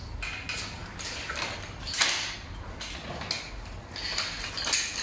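A string of separate clicks, knocks and rattles from an Action 2 manual wheelchair's metal frame and parts as it is handled, the loudest knock about two seconds in.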